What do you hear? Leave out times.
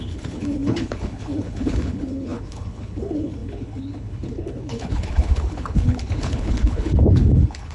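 Pigeons cooing over and over in low, soft calls.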